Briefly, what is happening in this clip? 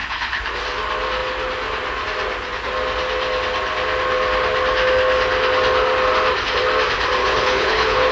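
Steam locomotive chuffing in a fast steady rhythm, fading in.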